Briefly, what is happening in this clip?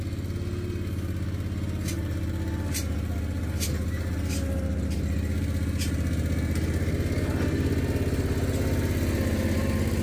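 An engine running steadily at an even pitch, with scattered light clicks.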